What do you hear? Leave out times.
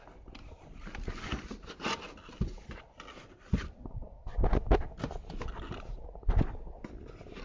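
Cardboard box being handled and pried at.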